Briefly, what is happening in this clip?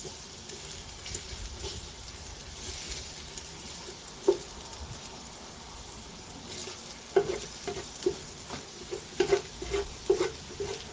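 Chopped garlic sizzling as it fries in olive oil in a pan, being browned to light brown. It is stirred, with frequent sharp clicks of the utensil against the pan.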